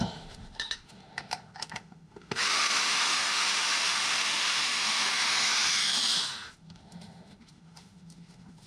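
Small cordless electric screwdriver running steadily for about four seconds as it backs a screw out of a carburettor body, then cutting off sharply. A few light clicks come before it.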